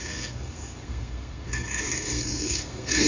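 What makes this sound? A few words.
straight razor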